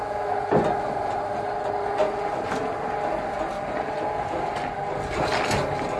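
A steady mechanical hum, with a sharp knock about half a second in and a few more knocks near the end.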